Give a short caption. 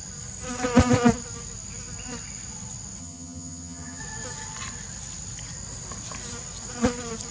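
Steady high-pitched insect drone of two held tones.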